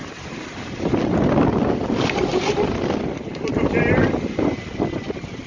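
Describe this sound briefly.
Jeep Wrangler Rubicon's engine running at low speed as it crawls over rock ledges, with indistinct voices now and then.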